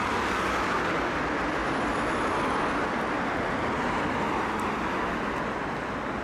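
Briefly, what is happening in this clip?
Fire engine under blue lights.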